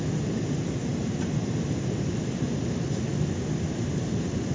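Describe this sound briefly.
Steady airliner cabin noise heard from a passenger seat: the low, even rush of the jet engines and airflow as the aircraft descends toward landing.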